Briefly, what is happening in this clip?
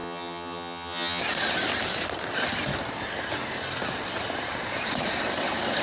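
Radio-controlled scale trail truck crawling over the course: a thin, high electric-motor whine that starts and stops with the throttle, over scratchy crunching of the tyres on dirt and rocks and a few sharp clicks.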